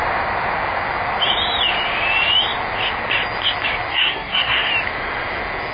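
A bird calling: a couple of sweeping whistled notes about one and a half seconds in, then a quick run of short chirps, over a steady hiss that slowly fades.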